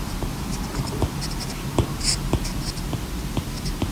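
Stylus writing on a tablet's glass screen: faint, irregular taps and light scratches as a word is handwritten.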